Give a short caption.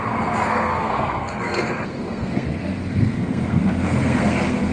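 Outdoor roadside background: a steady rush of wind on the microphone and a low hum of passing traffic.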